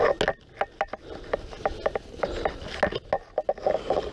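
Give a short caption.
Mountain bike rattling over a rough forest dirt trail: irregular sharp clicks and knocks from the chain and frame as it jolts, over the rush of tyres on dirt and brushing vegetation.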